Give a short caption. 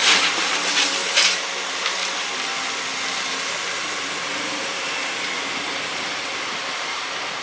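Excavator's diesel engine running steadily, with loud spells of soil and rubble pouring and clattering into the truck's bed.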